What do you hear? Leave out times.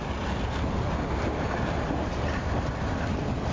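Norfolk Southern freight train passing close by: a locomotive moves off and a line of gondolas and other freight cars rolls past, their steel wheels clattering on the rails with a steady low rumble.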